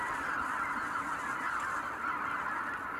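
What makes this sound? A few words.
geese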